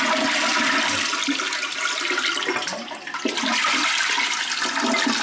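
A Sterling toilet flushing: a steady rush of water swirling down the bowl, easing off sharply near the end.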